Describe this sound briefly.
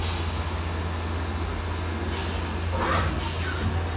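Mazak SQT 200MSY CNC lathe machining a spinning part under flood coolant: coolant splashes and runs steadily over a constant low hum from the machine.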